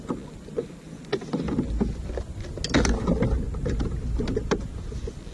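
Water slapping and splashing against a fishing kayak's hull at sea, with wind rumbling on the microphone and scattered small knocks and clicks; the knocks come thickest about two and a half seconds in.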